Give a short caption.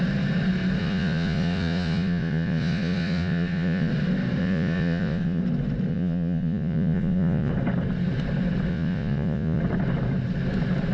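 Dirt track race car engine running at steady speed, a loud, constant low drone with little change in pitch.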